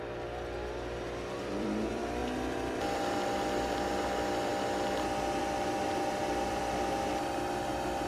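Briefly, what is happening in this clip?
Pod coffee machine brewing into a mug.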